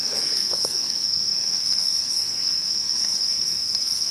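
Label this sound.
insect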